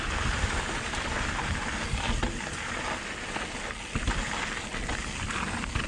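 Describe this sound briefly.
Electric mountain bike ridden along a loose dirt trail: a steady rush of tyre and wind noise with frequent clicks and rattles from the bike.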